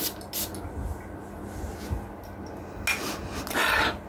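Atomizer of an Azzaro Chrome United perfume bottle spraying in several short hissing puffs, the two loudest near the end.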